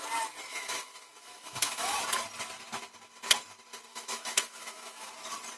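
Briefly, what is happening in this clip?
Small taps and rustles of handling a paper template and leather.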